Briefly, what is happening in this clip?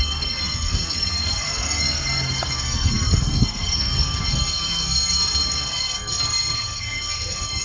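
Railway level-crossing warning alarm sounding continuously as a steady high-pitched tone, signalling that the barrier is down for an approaching train.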